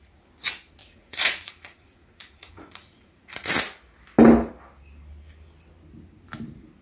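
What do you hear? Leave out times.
Cloth tape being pulled off the roll and torn by hand.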